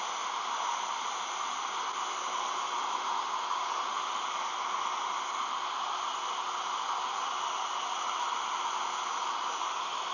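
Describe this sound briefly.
Hair dryer running steadily: a constant rush of blown air with a faint steady tone under it, heating clear vinyl film so it can be stretched over a lens.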